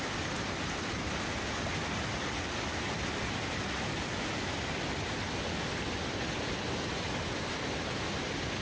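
Creek water rushing over rocks and small cascades: a steady, even rush of water.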